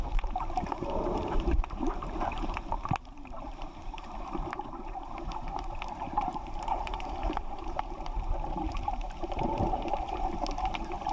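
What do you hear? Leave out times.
Muffled underwater water noise picked up by a submerged camera over a coral reef: a steady wash with a low rumble and many small faint clicks.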